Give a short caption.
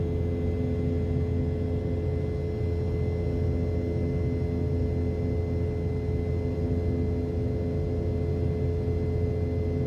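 Boeing 717 cabin noise in the climb: the steady drone of its rear-mounted Rolls-Royce BR715 turbofans and airflow, with a deep rumble and a few constant hums.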